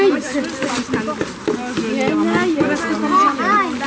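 Children's voices chattering and calling out over one another, with a few short clicks.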